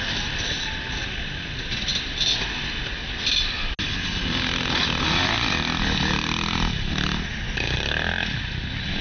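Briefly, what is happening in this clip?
Dirt bike engines revving as several off-road motorcycles ride off from a race start.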